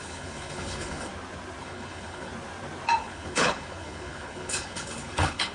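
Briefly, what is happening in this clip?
A ceramic plate clinks.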